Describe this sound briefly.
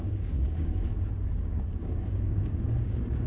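Car engine and road noise heard from inside the cabin while driving.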